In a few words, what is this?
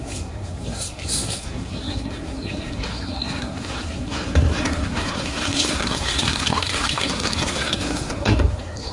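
washing machine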